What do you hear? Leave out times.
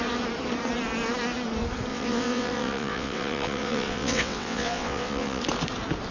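Honeybees buzzing around an open hive, a steady hum for most of the time.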